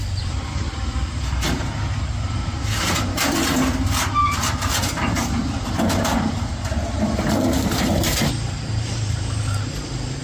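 A handful of sharp knocks and scrapes, the loudest two about five and a half and seven seconds in, over a steady low hum.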